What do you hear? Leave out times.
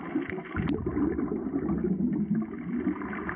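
Scuba divers' exhaled air bubbling out of their regulators, heard underwater.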